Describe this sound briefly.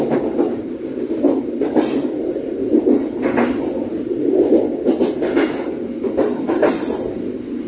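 Passenger train running along the line, heard from the rear of the last coach.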